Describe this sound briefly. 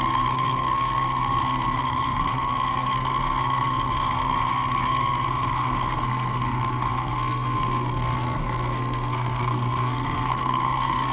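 Peugeot Jetforce Compressor scooter's supercharged 125 cc four-stroke single running loud at high, nearly constant revs while cruising at speed. Its note shifts slightly in pitch a few times but never drops off.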